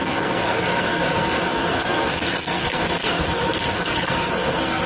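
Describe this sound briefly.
Marinated bulgogi beef cooking in a pot on a gas stove.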